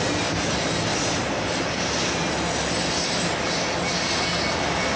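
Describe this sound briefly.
A double-stack intermodal freight train rolling past with a steady rumble of wheels on rail.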